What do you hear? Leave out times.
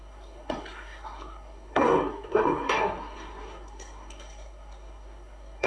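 A glass bottle and a glass carafe knocking and clinking on a wooden table and against a drinking glass.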